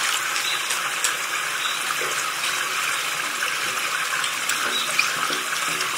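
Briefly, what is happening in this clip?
Running water trickling steadily, with a couple of faint sharp clicks.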